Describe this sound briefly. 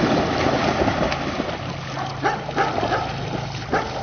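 Dogs splashing as they wade and swim through shallow pond water.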